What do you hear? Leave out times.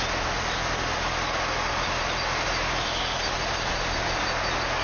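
Outdoor ambience: a steady low hum under an even background hiss.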